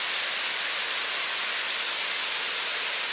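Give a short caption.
Waterfall rushing.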